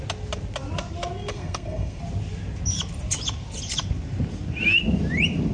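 Indian ringneck parakeets giving soft, low chatter with scattered sharp clicks, then two quick rising whistles about five seconds in, the loudest sounds here.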